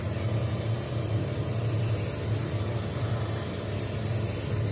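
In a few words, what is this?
wood lathe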